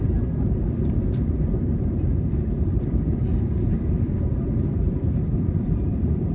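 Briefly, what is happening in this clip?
Jet airliner cabin noise during the climb after takeoff: the engines and rushing air make a steady, deep rumble with no let-up.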